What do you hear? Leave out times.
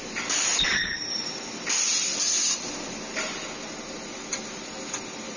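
Ultrasonic plastic welding machine joining air-conditioner blower-wheel sections.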